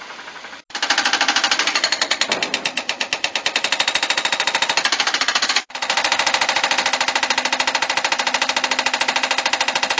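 Hydraulic hammer breaker on a backhoe loader's arm pounding a large boulder in rapid, even blows, with the machine's diesel engine running underneath. The hammering starts about half a second in and breaks off briefly near the middle.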